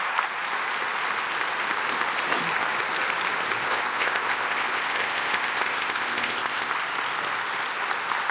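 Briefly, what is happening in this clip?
Audience in a large hall applauding.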